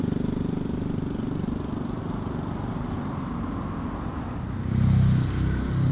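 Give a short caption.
Road traffic: motor vehicle engines running steadily, fading in after a moment of silence.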